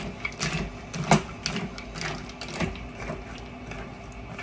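Wooden spoon stirring frozen cranberries in a metal stockpot of water: the hard berries clatter and tick against each other and the pot in a quick, uneven run of clicks, with one louder knock about a second in.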